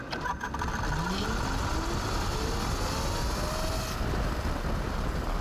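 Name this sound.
electric kart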